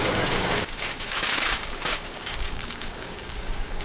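Plastic crinkling and sticky handling noises as gloved hands pull and shape soft hotteok dough, in irregular crackles and clicks. The sound changes abruptly about a second in, as if at a cut.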